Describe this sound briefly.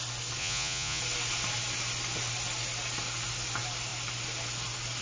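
Whole fish sizzling in hot oil in a frying pan, a steady dense hiss.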